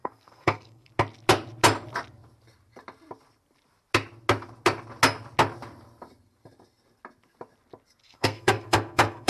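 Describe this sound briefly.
A hammer striking a block of wood to drive a new shaft seal into a Fisher & Paykel direct-drive washing machine's bearing housing.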